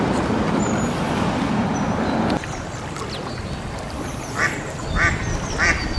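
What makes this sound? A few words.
duck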